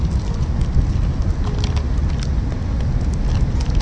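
Wind buffeting the microphone in a steady low rumble, with scattered crinkles of sour-candy wrappers being unwrapped by hand.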